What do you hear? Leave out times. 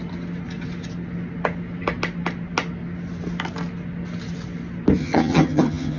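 A small spoon and bowl being handled.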